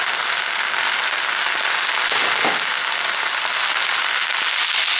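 Chopped onions and green chillies sizzling steadily in hot oil in a kadai, with a few sharp clicks, the loudest about two seconds in.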